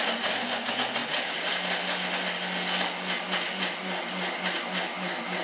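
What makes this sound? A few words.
mixer grinder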